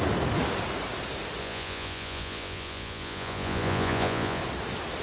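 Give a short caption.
Wind blowing across the microphone, a steady rushing that swells and fades in slow gusts, with a few faint clicks.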